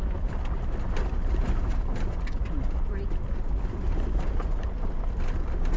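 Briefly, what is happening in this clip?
Four-wheel-drive vehicle driving over a loose gravel road: steady engine and tyre noise with a heavy low rumble and constant small rattles and knocks from the stones.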